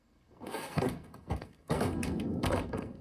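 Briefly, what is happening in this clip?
Heavy luggage bumping and sliding on wooden stairs.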